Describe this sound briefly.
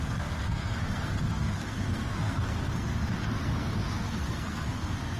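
Steady rain falling during a thunderstorm.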